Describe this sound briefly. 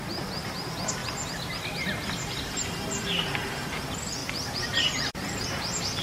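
Outdoor ambience of several birds chirping and trilling: quick runs of short, high, repeated notes over a faint steady background noise.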